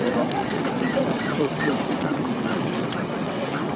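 Geyser vent steadily hissing and splashing as it jets steam and boiling water, a continuous rushing noise, with people's voices chattering over it.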